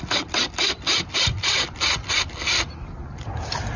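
Ryobi cordless impact driver running in reverse, backing a wood screw out of a fence picket. It makes an even run of sharp raps, about six a second, that stops near three seconds in.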